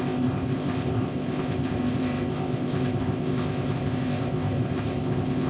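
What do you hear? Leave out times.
Electric potter's wheel motor humming steadily as the wheel turns.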